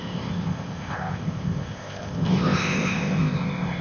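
Street traffic: a motor vehicle passes close by, its engine loudest from about two and a half to four seconds in, with a slightly falling pitch, then the sound cuts off suddenly.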